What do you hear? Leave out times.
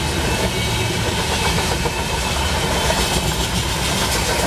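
Freight cars of a mixed manifest train, covered hoppers and boxcars, rolling past at speed: a steady, loud rumble and rattle of steel wheels on the rails.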